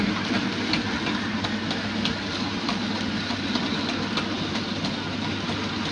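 OO gauge model goods train of four-wheeled wagons rolling past on the track: a steady running rumble and hum, with light, irregular clicks as the wheels cross the rail joints.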